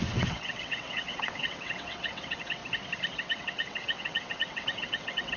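Insects chirping in an even run of about four chirps a second, over a steady thin high insect whine. A brief low rumble comes just after the start.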